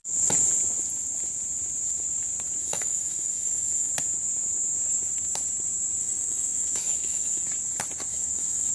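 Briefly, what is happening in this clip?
Crickets trilling steadily in one continuous high-pitched band.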